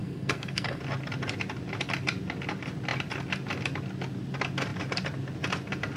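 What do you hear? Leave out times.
Screwdriver working the screw terminals of a variable frequency drive: a quick, irregular run of light clicks and scrapes of metal on plastic, over a faint steady low hum.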